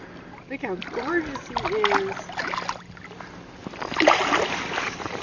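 A big cutthroat trout splashing and thrashing at the water's surface as it is played in on the line, in uneven bursts over the last couple of seconds. A faint, distant voice comes in earlier.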